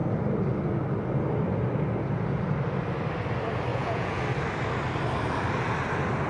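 Airbus A320 airliner's jet engines running as it rolls on the ground, a steady rushing noise that grows somewhat brighter after about three seconds.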